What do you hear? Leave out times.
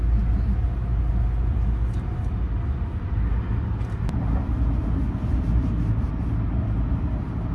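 Steady low rumble of the Sunrise Express sleeper train heard from inside the carriage.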